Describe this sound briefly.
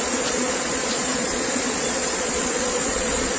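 A swarm of honeybees buzzing steadily around their cluster on a pine branch. This is a natural swarm that has left its hive, which the beekeeper puts down to a newly hatched queen. A steady high insect whine runs over the buzz.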